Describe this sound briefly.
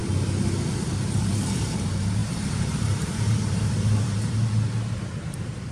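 Steady low rumble of outdoor background noise that rises and falls slightly in level.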